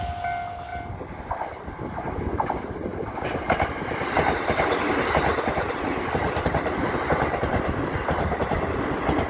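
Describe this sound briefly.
Japanese level-crossing warning bell ringing as electric trains pass in turn. The rumble and wheel clatter of the passing trains comes in three long loud spells and drowns the bell while each train goes by.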